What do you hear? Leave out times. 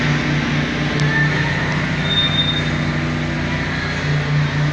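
City street traffic: a steady rush of cars, vans and a motorcycle with engines running.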